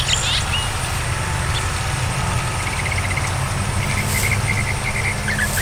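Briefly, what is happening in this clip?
Birds chirping now and then over a low, steady background rumble.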